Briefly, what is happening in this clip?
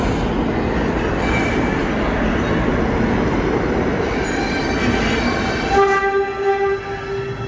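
R142 subway train passing through the station at speed without stopping, its wheels rumbling steadily on the rails.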